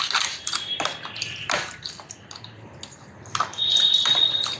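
A water-damaged Lenovo laptop motherboard being scrubbed and swished by hand in a tub of soapy water, with short splashes, rubs and knocks as the liquid-damage residue is washed off. Near the end a steady high tone comes in and holds.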